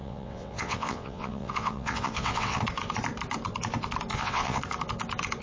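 Typing on a computer keyboard: a few separate keystrokes about half a second in, then a fast, even run of keystrokes, about ten a second, that stops just before the end.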